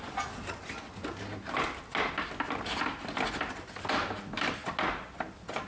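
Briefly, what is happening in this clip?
Plastic radiator fan shroud knocking and clicking as it is worked down into its lower mounts.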